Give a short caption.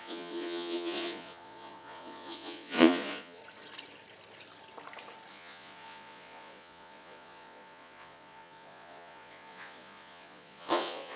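Running water, like a kitchen tap, with scattered knocks and clatter of kitchen things.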